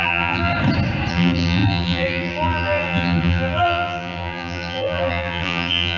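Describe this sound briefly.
Basketball bouncing on a hardwood gym court during play, with players and spectators calling out in the echoing gym.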